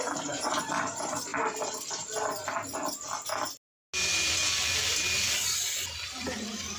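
Scattered short clicks and knocks as things are handled at a clay cooking stove. After a cut a little past the middle, a steady hiss of chopped okra frying in a wok, easing off after a couple of seconds.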